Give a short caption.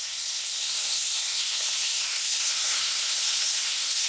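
Flour-coated chicken pieces sizzling in shallow oil in a frying pan.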